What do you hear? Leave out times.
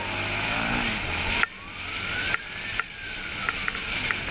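Police siren wailing.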